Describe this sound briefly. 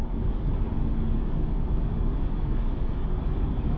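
Mercedes-Benz E 220d estate with its four-cylinder diesel driving at speed: a steady, loud rumble of wind, tyre and engine noise.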